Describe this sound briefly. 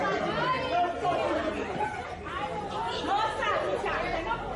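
Several people's voices talking over one another in continuous overlapping chatter: customers quarrelling at a fast-food counter.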